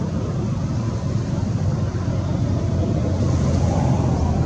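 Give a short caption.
Steady rain falling through the forest canopy onto leaves: a continuous hiss with a low rumble underneath.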